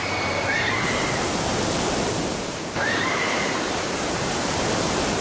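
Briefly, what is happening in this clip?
A shoot-the-chutes water-ride boat running down its steep drop chute with a loud rush of water.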